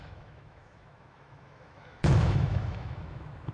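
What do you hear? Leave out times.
Aerial firework bursts.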